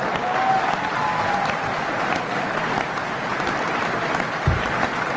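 A large audience applauding steadily, with a few faint voices in the crowd near the start.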